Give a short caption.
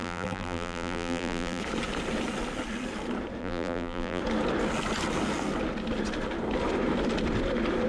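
Riding noise picked up by a helmet-mounted action camera on a gravel trail: tyres rumbling and crunching over gravel and wind on the microphone, with scattered knocks and rattles over bumps.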